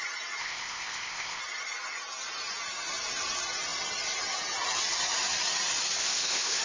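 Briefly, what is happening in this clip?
Pressurised fire-protection piping venting: a loud steady hiss of escaping pressure with a faint whistle.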